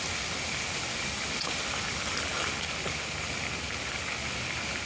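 Steady hiss of floodwater running over the ground, with a few faint clicks, the sharpest about a second in.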